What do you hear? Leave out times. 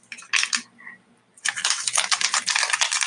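Crinkling and tearing of a small packet being pulled open by hand.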